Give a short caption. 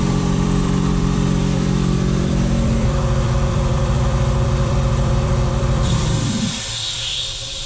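Quincy QT-54 Pro air compressor's V-twin pump and 5 hp electric motor running steadily and smooth sounding on its first run, pumping up the 60-gallon tank.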